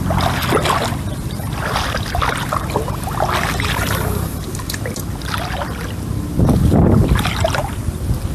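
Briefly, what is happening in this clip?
Shallow water splashing and sloshing as a person wades knee-deep and lifts a fishing net, in uneven repeated strokes.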